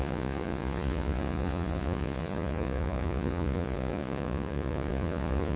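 Steady hall background noise: a continuous low rumble under an even wash of indistinct din, with no single sound standing out.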